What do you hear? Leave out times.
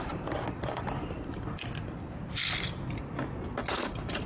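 Tomica die-cast toy cars and a clear plastic toy vehicle with plastic wheels rolling and scraping across a rough pebbled concrete ledge, with small clicks as the metal cars are handled.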